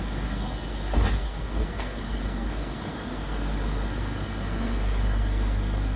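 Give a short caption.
Automatic copper-cup polishing machine running: its vertical electric motors and polishing spindles give a steady mechanical hum and whir.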